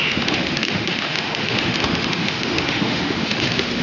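Outdoor ambience of rapid, irregular crackling clicks over a steady hiss, with a brief bird chirp at the very start.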